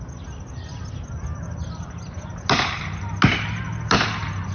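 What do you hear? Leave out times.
Sharp striking blows at the base of a tree being felled, with no saw running.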